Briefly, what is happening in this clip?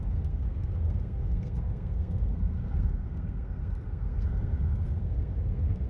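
Steady road and tyre rumble of a car driving at highway speed, heard from inside the cabin.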